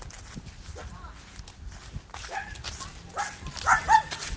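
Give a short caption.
Footsteps while walking, with low rumble from the phone being carried.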